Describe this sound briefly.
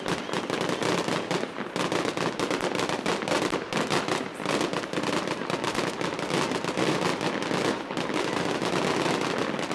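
Fireworks display: a dense, nearly continuous barrage of bangs and crackles from aerial shells.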